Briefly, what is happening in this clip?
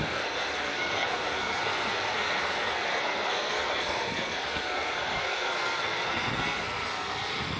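Container freight wagons rolling past close by.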